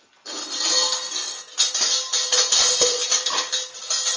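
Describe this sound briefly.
A Labrador's dog bowl clattering and rattling as it is knocked and pushed about, with a dog barking now and then.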